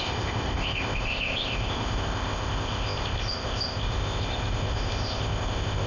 Soundscapes > Nature
Birds sing as the wind shuffles and sweeps through the reed canary grass. Insects and cars pass by.